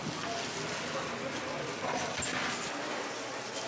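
Background noise of a busy gimbap shop kitchen, with a short clatter of a few sharp knocks about two seconds in.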